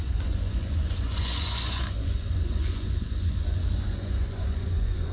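Dry rice grains poured from a cup into a pot of water give a brief rushing hiss about a second in, over a steady low rumble.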